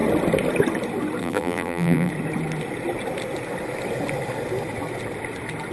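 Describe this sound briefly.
Underwater bubbling from a scuba diver's regulator exhaust, heard through the camera housing.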